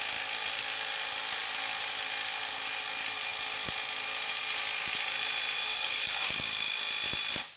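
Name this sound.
impact wrench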